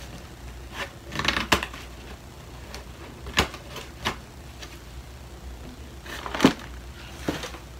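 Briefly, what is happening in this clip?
Scissors cutting through thin cereal-box cardboard: irregular short snips and crunches, some coming in quick clusters.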